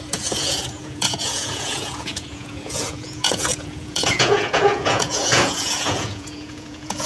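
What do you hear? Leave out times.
Perforated metal spoon stirring and scraping thickening buffalo beestings milk around a metal pot, with irregular scrapes and clinks against the pot and a sizzle from the hot milk. The milk is being kept moving so that it dries into small crumbles rather than large lumps.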